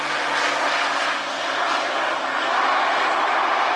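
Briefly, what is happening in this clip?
Piaggio P.180 Avanti's twin pusher turboprops on landing.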